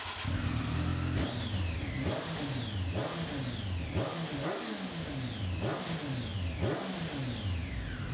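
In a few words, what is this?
motorcycle engine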